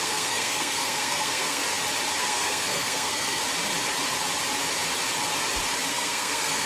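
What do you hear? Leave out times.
Sawmill band saw running and cutting lengthwise through a large log: a steady, unbroken hiss with a faint whine.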